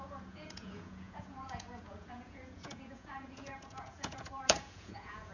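Scattered light clicks at a computer, a few single clicks and a quick cluster near the end, the strongest just before the end, over faint background voices.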